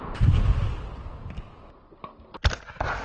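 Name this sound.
air pistol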